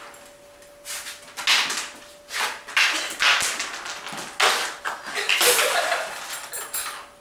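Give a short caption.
Ice cube skittering and clattering across a tile floor as a puppy paws at it, with his claws clicking on the tiles: several sharp scrapes and knocks at uneven intervals.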